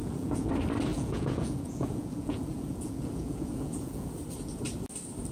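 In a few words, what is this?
car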